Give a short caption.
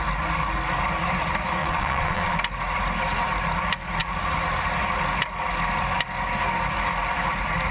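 Riding lawn mower engine running steadily as the mower drives over a rough trail, with scattered knocks and rattles throughout.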